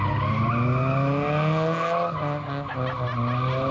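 Car engine revving hard while drifting, over a steady squeal of sliding tyres. The engine note climbs, drops sharply a little over two seconds in, then climbs again.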